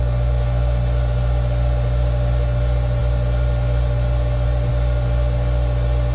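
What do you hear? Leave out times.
Electric water booster pump running with a steady hum, building system pressure toward the cut-off point of its pressure switch.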